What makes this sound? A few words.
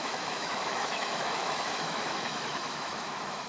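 train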